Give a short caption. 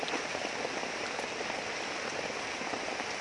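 Shallow river water flowing over rocks: a steady, even rushing hiss.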